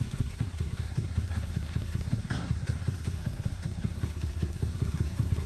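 Newly rebuilt motorcycle engine running steadily, with a fast, even exhaust pulse and no change in revs. A short, sharp noise cuts through about two seconds in.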